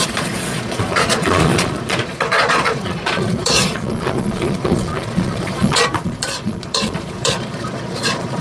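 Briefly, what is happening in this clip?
A utensil knocking and scraping against an aluminium wok as thick escabeche sauce and vegetables are spooned over fried fish, over a low, steady simmering sizzle.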